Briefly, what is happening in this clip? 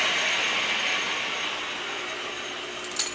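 Emco V13 metal lathe running, turning a bar of leaded 41L40 steel: a steady whir with many even tones from the spindle drive and the cutting tool.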